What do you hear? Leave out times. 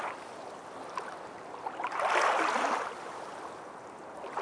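Ducks calling: a dense run of fast, chattering calls.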